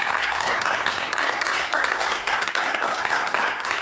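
A small group of people applauding, a dense patter of many hands clapping at once.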